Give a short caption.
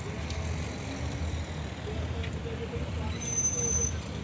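Road traffic on a town street: a steady low rumble of passing vehicles.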